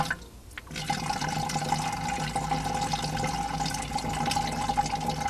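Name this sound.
water filling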